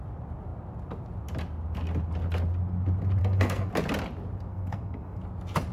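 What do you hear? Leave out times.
Irregular clicks and light knocks of hand work on a car's front end under the open hood, plastic trim and clips being handled.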